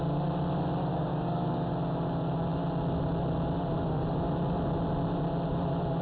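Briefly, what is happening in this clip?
Motor and propeller noise of a small radio-controlled aircraft, heard from its onboard camera: a loud, steady buzz whose pitch wavers.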